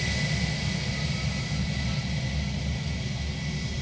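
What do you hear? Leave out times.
Twin jet engines of an Airbus A320 at low taxi power: a steady high whine over hiss and a low rumble. It grows hissier as the aircraft passes side-on.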